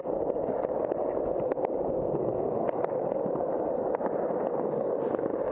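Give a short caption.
Skateboard wheels rolling over a concrete skatepark surface, heard close up: a steady, loud rolling noise with small clicks from grit and seams in the concrete.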